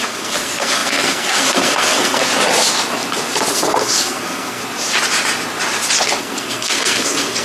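Scattered soft rustles and light taps of a CD package being handled, the loudest about 2.5 seconds in.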